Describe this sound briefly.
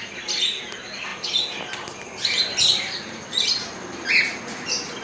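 Caged budgerigars and other small parrots chirping, many short calls overlapping.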